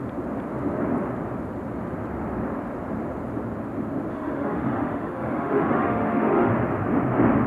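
Cumbre Vieja volcano erupting in a violent, gas-rich phase: a continuous deep roar of gas jetting and lava fountaining from the main crater, growing louder about halfway through.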